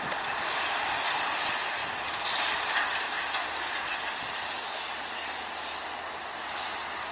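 Claas Liner 2600 twin-rotor rake rattling and clattering as its tine arms turn, drawn by a John Deere 6930 tractor whose engine is heard only as a faint hum. There is a brief louder clatter about two seconds in.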